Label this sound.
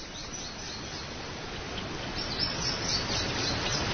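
bird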